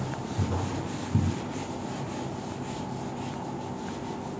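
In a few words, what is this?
whiteboard eraser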